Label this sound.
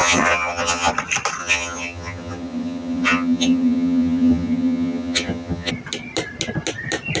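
plasma ball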